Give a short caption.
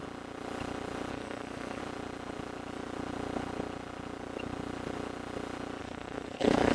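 Steady drone of a single-engine RV light aircraft's piston engine and propeller in flight, heard faintly through the cockpit headset audio as a low, even hum.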